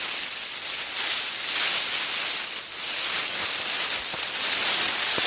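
Foil emergency space blanket crinkling and crackling as it is shifted and an arm pushes out from beneath it, with a few sharper crackles near the end.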